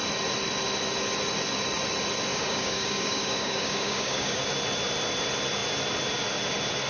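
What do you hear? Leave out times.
Steady gas-turbine whine and hiss from an AH-64D Apache Longbow sitting on the ground with its rotors stopped, several steady tones over a continuous rush.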